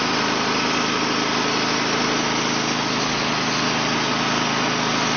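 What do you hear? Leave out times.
A Wood-Mizer LT15 band sawmill's Kohler Command Pro 25 engine runs steadily while the blade saws through a log, with a steady whine over the engine hum.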